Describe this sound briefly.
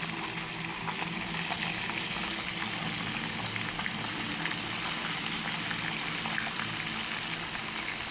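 Sliced potatoes deep-frying in hot canola oil.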